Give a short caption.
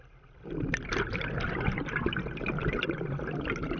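Scuba diver breathing through a regulator underwater.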